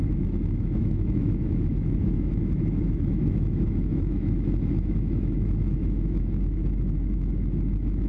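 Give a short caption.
Steady cabin noise of a Boeing 757-200 in descent: a deep rumble of engines and airflow, with a faint high whine throughout.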